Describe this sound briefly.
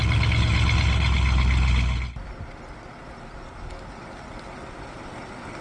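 1956 Buick Special's 322 cubic-inch Nailhead V8 running, heard in several separately cut shots.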